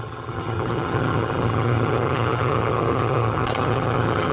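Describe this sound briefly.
Small ultrasonic cleaner running with a steady hum.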